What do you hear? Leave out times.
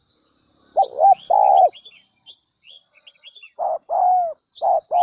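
Spotted dove cooing.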